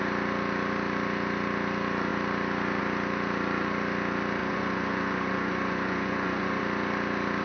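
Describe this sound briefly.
Small gas engine of a pressure washer running steadily at constant speed while the wand sprays the deck.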